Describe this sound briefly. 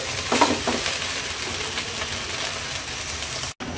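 Broken rice and chopped vegetables frying over medium heat in a nonstick pot, with a steady sizzle. A wooden spatula stirs and scrapes through them, making frequent short knocks against the pot.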